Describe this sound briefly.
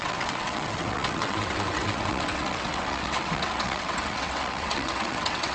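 HO scale model trains rolling on the layout's track: a steady rolling rumble of small metal wheels on rails, with many light clicks as the wheels cross rail joints and points.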